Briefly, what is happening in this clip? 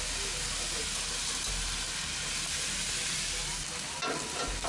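Beef rump steaks sizzling steadily on a hot ridged grill plate.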